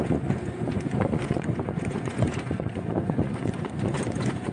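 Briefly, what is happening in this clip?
Wind buffeting the microphone of a phone filming from a moving cycle rickshaw: a steady, rough rumble.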